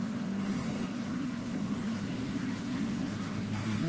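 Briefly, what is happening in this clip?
Homemade ultralight helicopter's engine running steadily with the rotor turning.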